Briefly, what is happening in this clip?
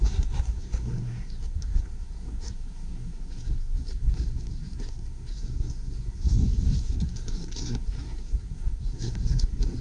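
Wind rumbling on the microphone, with irregular clicks and knocks as the Honda del Sol's removable roof panel is handled and set into its rack in the trunk.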